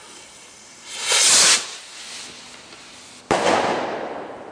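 Firework rocket display: a loud rushing hiss for about half a second, a little over a second in. Then the rocket's burst goes off as one sharp bang about three and a half seconds in, its echo fading over a second or so.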